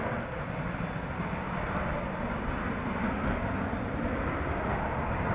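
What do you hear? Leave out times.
Hornet fighter jet engines running at high power, a loud steady roar.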